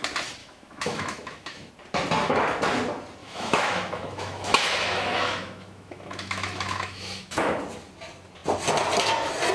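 A thin sheet metal panel being handled and shifted in a hand-operated sheet metal bender: irregular scraping, rattling and flexing of the sheet, with a sharp metallic click about five seconds in.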